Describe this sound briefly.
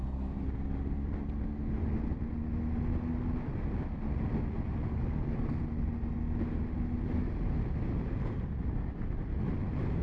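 BMW R1250 GS Rallye TE's boxer twin engine pulling hard with heavy wind rush over the helmet-mounted microphone.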